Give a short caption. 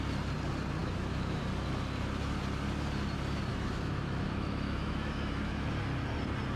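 Can-Am Renegade 1000 ATV's V-twin engine running steadily under way, with water spraying off the tyres as it drives through a shallow muddy creek.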